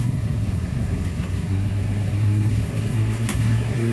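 Low, steady rumble of a vehicle engine running.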